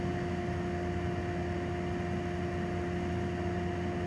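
Steady room hum with a faint whine held on one pitch, unchanging throughout; no movement or breathing stands out.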